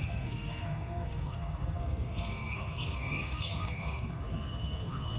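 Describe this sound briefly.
A steady, high-pitched insect drone.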